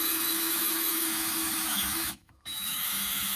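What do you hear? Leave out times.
Cordless drill boring through a metal bracket with a twist bit: the motor spins up with a rising whine.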